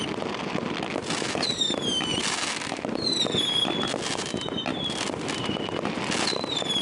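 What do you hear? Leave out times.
A 500-shot consumer firework cake firing continuously: rapid launch thumps and cracks with no pause, and on many shots a short high whistle that falls in pitch.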